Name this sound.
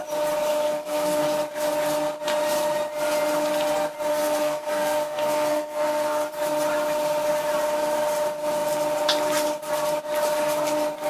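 hum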